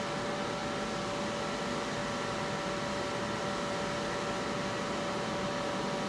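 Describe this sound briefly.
Class 377 Electrostar electric multiple unit standing at the platform, its onboard auxiliary equipment humming steadily with several constant high tones.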